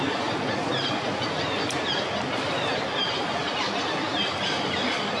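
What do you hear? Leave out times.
Outdoor ambience.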